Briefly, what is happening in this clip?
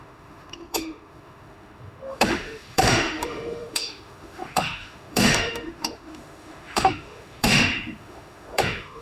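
Hammer tapping a socket-type driver down into the bore of a Toyota Land Cruiser power steering housing.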